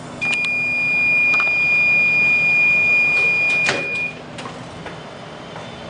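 Heat press beeper sounding one long steady high tone for about four seconds. Just before the tone stops there is a sharp clack as the press's upper platen is unclamped and lifted open.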